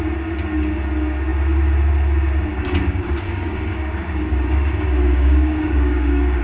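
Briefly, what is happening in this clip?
Mini excavator's diesel engine running under working load while the hydraulics swing and work the boom and bucket, its note rising and falling with the load.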